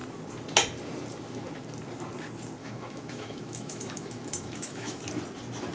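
Boxer dog whining near the end, one call that falls and then rises in pitch. A sharp click about half a second in.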